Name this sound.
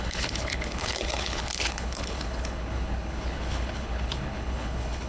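foil wrapper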